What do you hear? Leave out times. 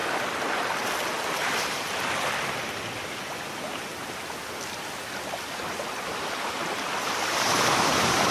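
Rough sea surf breaking and washing against a rocky shore.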